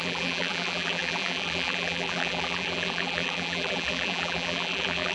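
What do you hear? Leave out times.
Band sawmill running, its blade sawing lengthwise through a sengon (albasia) log: a loud, steady mechanical drone with the hiss of the cut.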